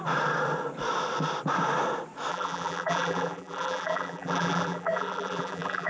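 A rider breathing deeply and hard, close to the helmet-mounted mic, in the race start gate. From about two and a half seconds in, the start-gate countdown timer beeps four times, one short beep a second.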